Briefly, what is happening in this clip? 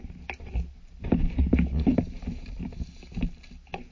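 Branches and scrub brushing and scraping against a body-worn camera and clothing while walking through dense heath, with scattered footsteps and sharp cracks of twigs.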